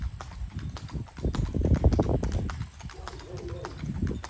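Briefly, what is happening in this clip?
A trotting horse's hooves clip-clopping on an asphalt road as it pulls a two-wheeled cart, the hoofbeats growing louder as it comes closer.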